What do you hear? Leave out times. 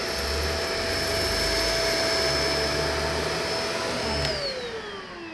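Shark DuoClean PowerFins upright vacuum running on its carpet setting and pushed over soft carpet: a steady high motor whine over rushing airflow with a low rumble from the brushroll. The roller struggles to reach its proper speed on the carpet.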